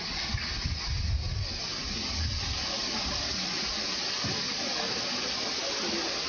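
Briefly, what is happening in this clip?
Strong gusting wind rushing through the leaves of trees and bamboo.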